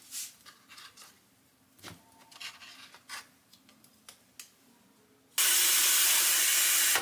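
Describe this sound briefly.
Kitchen tap water running in two long spells that start and stop abruptly, with small clicks and knocks of handling food and utensils in between.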